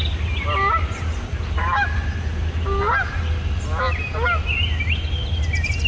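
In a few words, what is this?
goose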